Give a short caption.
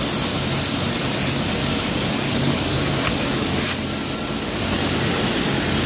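Steady industrial plant noise.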